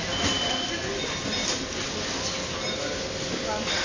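Steady rumbling store background noise with indistinct voices, mixed with the rustle of a phone moving against clothing.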